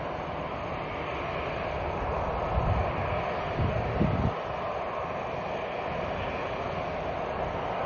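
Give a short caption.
ATR 72-600 turboprop airliner on its landing approach.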